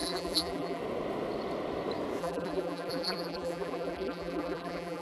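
Light plastic clicks and small metallic tinkles as hands fit the fishing line into a swinger bite indicator on a rod, in two short spells about half a second and three seconds in, over a steady rushing background noise.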